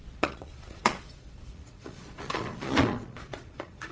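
Handling noise as a leather tripod case and a small wooden-and-leather camera box are moved about and lifted out of a wooden trunk. Two sharp knocks come in the first second, then a stretch of scraping and knocking about three seconds in.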